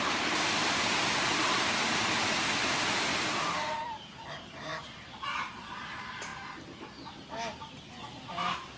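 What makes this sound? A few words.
rain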